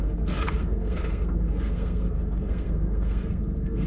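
Someone chewing crunchy green pea snack crisps with the mouth closed, a soft crunch about every two-thirds of a second, over a steady low hum inside a car.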